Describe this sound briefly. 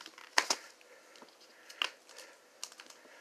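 LP record jackets, some in plastic shrink wrap or sleeves, being flipped through and handled: a few sharp taps as the cardboard edges knock together, with short rustles of sliding plastic.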